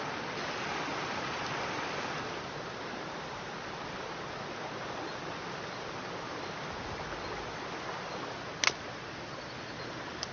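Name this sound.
river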